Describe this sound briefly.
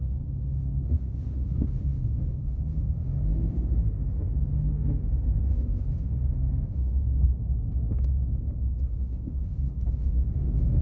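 Ford Wildtrak pickup being driven: a steady low engine and road rumble, with scattered light knocks from the road or body.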